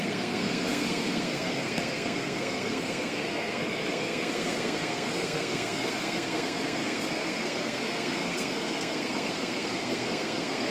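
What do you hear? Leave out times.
Automatic tunnel car wash heard from inside the car: water spray and spinning cloth and foam brushes washing over the car body and windows, making a steady noise.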